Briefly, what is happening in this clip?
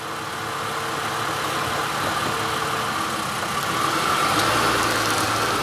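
Slow road traffic.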